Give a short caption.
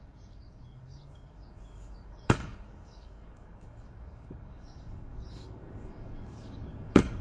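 An axe splitting a log on a chopping block.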